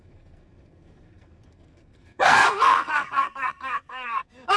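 Low, steady rumble of the van driving, heard inside the cab. About two seconds in, a man breaks into loud, rapid, excited yelling and whooping, his voice swooping up and down in pitch.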